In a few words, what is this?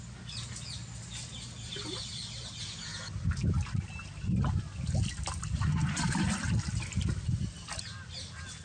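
water splashing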